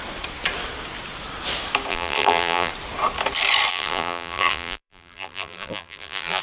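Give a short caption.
Ratchet socket wrench turning the clutch housing bolts of a Centurion tank clutch, wound out a turn at a time to relieve the pressure of the clutch plates. A few rasping ratchet strokes come first.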